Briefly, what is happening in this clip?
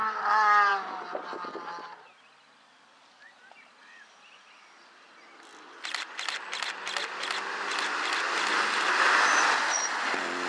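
Rally cars on a tarmac stage, the first a BMW E30 3 Series, engines revved hard, the pitch dropping and climbing again and again through gear changes.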